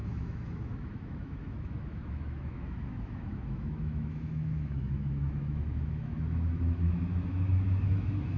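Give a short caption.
Road traffic on a busy city street.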